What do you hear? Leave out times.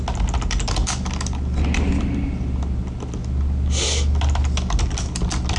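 Typing on a computer keyboard: quick, irregular key clicks as a terminal command is entered.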